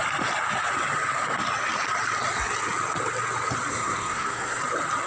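Shallow stream running over rocks, a steady hiss of flowing water, with a few faint clicks of footsteps on stones.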